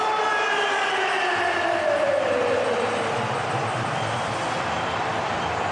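Stadium goal siren sounding over the crowd after a goal: one long tone that slides down in pitch and dies away about two and a half seconds in. The crowd noise carries on underneath.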